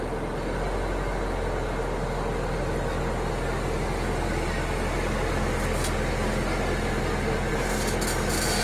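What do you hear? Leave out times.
Engine of a 1981-built GDR-era motor ferry running steadily under way, with a continuous drone and the rush of water and wind.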